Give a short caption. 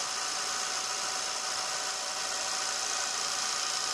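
Lathe spinning a rebuilt Lucas K2F magneto at top speed, about 2,500 rpm, on a test rig: a steady, even mechanical whir and hiss with no change in speed, the magneto sparking across its test plugs.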